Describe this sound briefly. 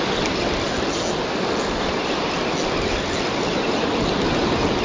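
Surf breaking and washing on a sandy beach, a steady rushing noise.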